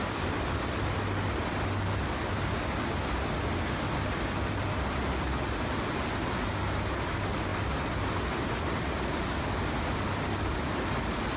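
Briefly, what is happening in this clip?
Fast sheet of water rushing up the padded slope of an artificial standing-wave surf ride, a steady loud rush with no breaks.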